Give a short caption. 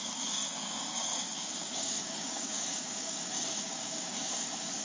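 Model McOnie's steam engine running on live steam: a steady hiss of steam with the mechanical running of the engine.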